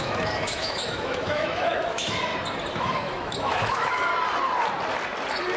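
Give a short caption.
A basketball being dribbled on a hardwood gym floor during a game, with crowd chatter and shouts echoing through the hall.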